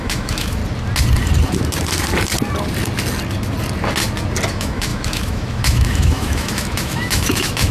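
Crisp fried noodle strands crackling and crunching in irregular sharp snaps as pieces of fried fish are pressed down onto them by hand and with metal tongs.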